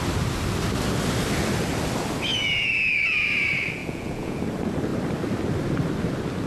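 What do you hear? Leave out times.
Sea waves washing onto a shore: a steady rushing surf noise.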